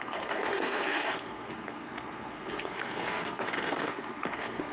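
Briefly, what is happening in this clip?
Cardboard shipping box being handled and opened: crackling and scraping of cardboard and packing tape, with scattered clicks.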